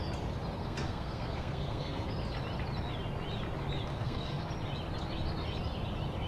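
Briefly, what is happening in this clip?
A pot of water bubbling at a boil, a steady low bubbling, with birds chirping in the background.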